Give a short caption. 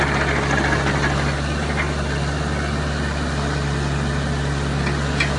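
Hitachi ZX-30 mini excavator's diesel engine running steadily.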